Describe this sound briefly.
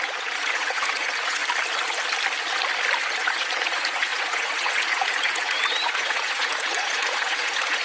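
Steady trickling and splashing of water running down the stone steps of a pondless garden waterfall into a shallow rocky stream.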